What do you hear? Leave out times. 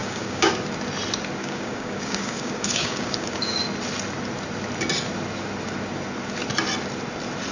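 Egg-dipped banana bread rolls frying in a pan, sizzling steadily, with scattered clicks of metal tongs against the pan.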